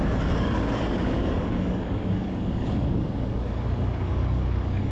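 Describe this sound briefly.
Street traffic.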